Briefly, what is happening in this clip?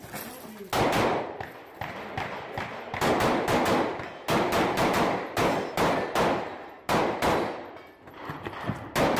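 Handgun fired in rapid strings of shots, several quick strings separated by short pauses.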